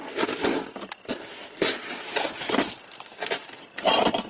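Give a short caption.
Packing tape on a cardboard box being scraped and slit open with a small hand tool: irregular scratchy strokes with cardboard crackling and a few sharp clicks.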